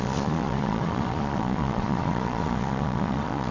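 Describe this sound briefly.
Honda CR-V driving, heard from inside the cabin: a steady low rumble of engine and road noise.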